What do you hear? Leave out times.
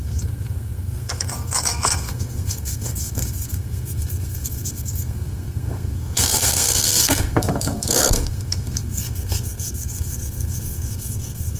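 Cotton swabs and a cloth rubbing and scratching over the metal works of a Smith Corona Silent typewriter, with scattered light clicks and taps on its parts.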